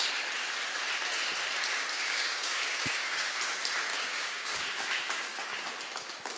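Audience applauding: dense clapping that starts at once and tapers off over the last couple of seconds.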